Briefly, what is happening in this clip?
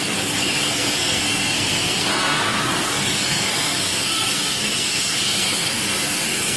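Industrial strawberry washing machine running: a steady hiss of water churning in the wash tank and spraying from the nozzle bars, with a low steady hum from the machine underneath.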